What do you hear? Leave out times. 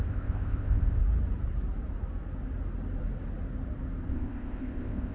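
City road traffic: cars and vans driving past with a steady rumble of engines and tyres, and engine hum that rises and falls as vehicles pass.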